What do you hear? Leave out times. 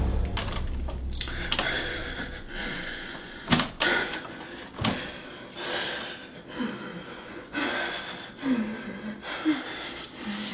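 A man breathing heavily and unsteadily in a quiet room, with short faint whimpers between breaths and a few sharp clicks.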